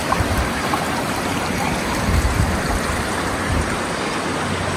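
A shallow creek flowing over rocks: a steady, even wash of running water.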